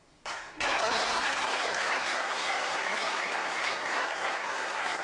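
Audience applauding. The applause breaks out about half a second in and holds steady.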